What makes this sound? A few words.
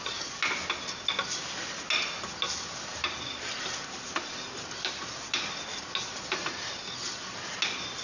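liner puller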